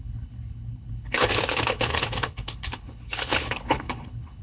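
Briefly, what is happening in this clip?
Tarot cards being shuffled by hand.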